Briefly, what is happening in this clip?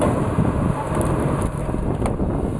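Large tracked forestry processor working, its diesel engine running steadily under load while the processor head grabs and handles logs. Several sharp knocks and cracks of wood against metal come through it.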